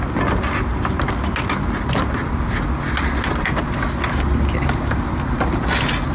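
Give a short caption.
Plastic radiator fan shroud being slid down beside the radiator and pushed into place, giving scattered clicks and knocks of plastic against plastic.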